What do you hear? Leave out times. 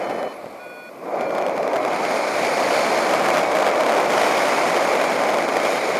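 Paragliding variometer beeping its climb tone, a rapid run of short high beeps that steps up and down in pitch as the lift varies. Under it, air rushing past the pilot and microphone, swelling and easing with the gusts.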